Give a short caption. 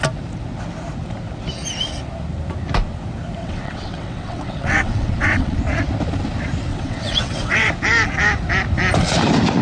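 Ducks quacking.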